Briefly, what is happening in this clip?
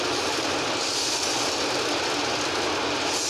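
Moong dal batter sizzling on a hot, oiled tawa while a steel ladle spreads it in circles.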